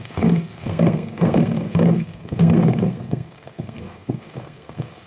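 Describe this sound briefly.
A bread roll and egg sizzling in a nonstick frying pan, with a slotted spatula pressing and scraping against the roll and the pan in a run of short scrapes.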